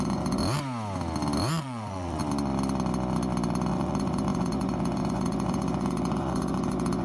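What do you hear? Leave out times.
Rovan Baja Terminator 1/5-scale RC truck's 36cc two-stroke petrol engine, fitted with a new tuned exhaust pipe.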